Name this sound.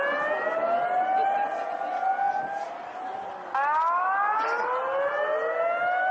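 warning siren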